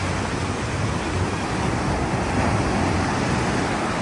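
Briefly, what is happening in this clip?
Sea surf breaking and washing up the sand, with wind buffeting the microphone: a steady rushing noise.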